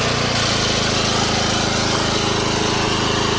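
Portable petrol generator running steadily at a constant engine pitch, powering the pipe-welding equipment.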